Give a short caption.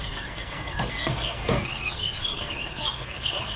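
A wooden spoon stirring and scraping grated carrots cooking in an aluminium pot, with irregular knocks of the spoon against the pot. Birds chirp and trill throughout.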